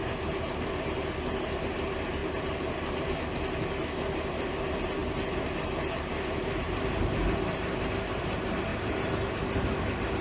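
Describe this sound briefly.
Tractor-driven grain bag unloader running steadily, its auger elevator lifting grain out of the silo bag and pouring it into a trailer, over the tractor engine. A steady mechanical hum with a held tone.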